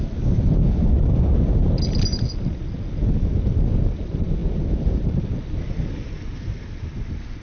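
Wind buffeting the microphone while riding along a street: a loud, uneven low rumble that eases off in the last couple of seconds, with one brief high squeak a little over one and a half seconds in.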